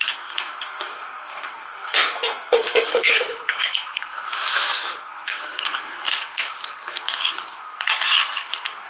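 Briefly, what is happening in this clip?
Metal spoon clinking and scraping against oyster shells in a run of sharp clicks.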